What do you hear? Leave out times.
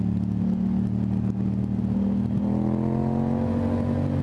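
Motorcycle engine running steadily at low revs under way.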